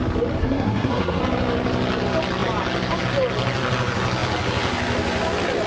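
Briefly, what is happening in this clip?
Japan Coast Guard helicopter flying close past, a steady rotor and turbine noise with a faint high whine that rises and falls as it goes by. People talk over it.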